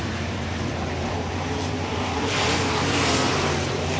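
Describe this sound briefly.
Dirt late model race car's 602 crate V8 running at low speed.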